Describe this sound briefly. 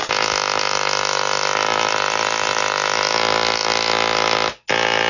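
Handheld Tesla coils arcing.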